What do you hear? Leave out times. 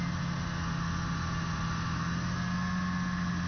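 Snowmobile engine running steadily at trail speed.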